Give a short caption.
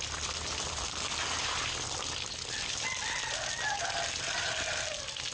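Water and seed paddy soaked overnight pouring out of a tipped blue plastic drum onto a tarp: a steady rushing gush.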